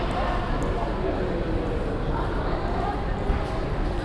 essen, rathaus gallery, west
inside the rathaus gallery on the west side of the building. A shopping zone in this area more focused on fast food restaurants.
In der Rathaus Galerie auf der West Seite des Gebäudes. Eine Einkaufszone die auf dieser Seite mehre Fast Food Restaurants konzentriert.
Projekt - Stadtklang//: Hörorte - topographic field recordings and social ambiences
Essen, Germany, 8 June 2011, ~23:00